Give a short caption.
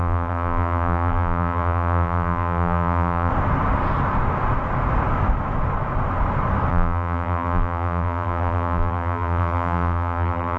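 Steady road noise of a car driving at highway speed: a continuous rush of tyre and wind noise with a low rumble underneath.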